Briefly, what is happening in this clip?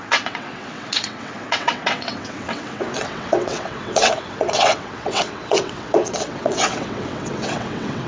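Metal implement scraping and clinking against a pot of molten lead and dross, scraping out the last of the lead: an irregular string of short scrapes and taps.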